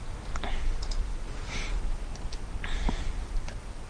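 Several faint computer mouse clicks, with a few soft short rustling noises between them.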